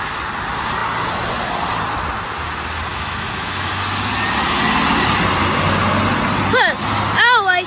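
Blue Bird school bus driving up and passing close by: a low engine drone and road noise build steadily louder as it approaches. A child's voice calls out twice near the end.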